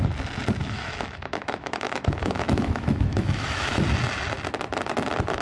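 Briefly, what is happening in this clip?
Aerial fireworks bursting in a dense barrage.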